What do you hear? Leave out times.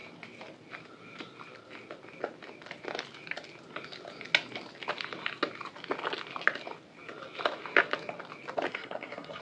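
Hands squeezing and kneading a soaked, soft bar of Purbasari Red antibacterial soap in thick lather: wet squelching with many small, irregular clicks and crackles of foam.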